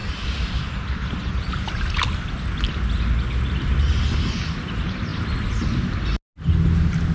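Steady river ambience: running water as an even hiss, with a low rumble underneath and a few faint clicks. It cuts out completely for a moment about six seconds in.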